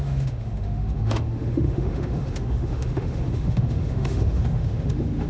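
Jeep Wrangler engine pulling hard in low range through mud, heard from inside the cab, with sharp knocks and spatter as mud hits the body and windshield. The engine note rises slightly near the end.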